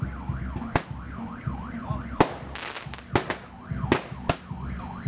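A yelp-style siren wailing up and down about three times a second, broken by about seven sharp cracks like firecrackers at uneven intervals, over a low engine rumble.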